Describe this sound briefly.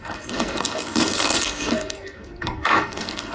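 Plastic packaging crinkling and rustling as a plastic shipping bag is pulled and torn open by hand.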